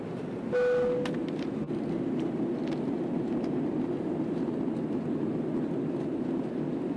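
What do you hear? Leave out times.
Jet airliner engines and airflow heard from inside the passenger cabin at takeoff power during the climb-out, a loud, steady rushing drone.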